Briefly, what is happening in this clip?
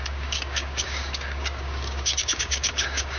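Hand ratchet clicking in irregular quick runs as a socket backs out the bolts of a Dana 60's front locking hub, with a steady low hum underneath.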